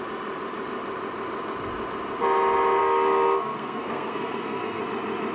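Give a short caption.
Sound module of a radio-controlled Scania model truck playing a steady diesel engine sound.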